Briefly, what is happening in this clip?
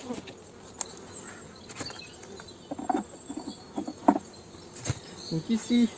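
Honeybees buzzing at an opened hive.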